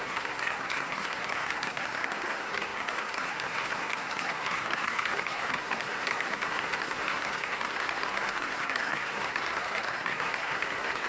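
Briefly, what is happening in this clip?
A large concert audience applauding, with dense, steady clapping throughout.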